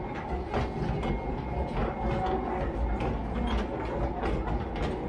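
Narrow-gauge (762 mm) sugarcane train of the Huwei sugar factory rolling past, its wagons clattering with repeated clicks and knocks over a steady low rumble.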